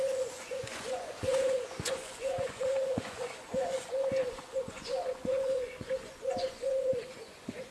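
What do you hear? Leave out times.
Birds calling.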